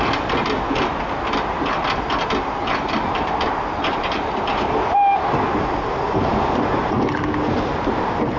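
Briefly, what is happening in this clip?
Small flywheel-driven steam locomotive moving slowly along a yard track: a steady mechanical rattle with many quick clicks and clanks from its motion.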